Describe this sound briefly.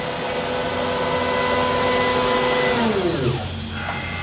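Kira HPC-30Vb CNC tap and drill centre running, its motor giving a steady whine over a hiss.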